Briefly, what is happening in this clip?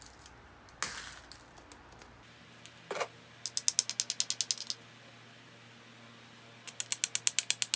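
Knapping a small stone biface.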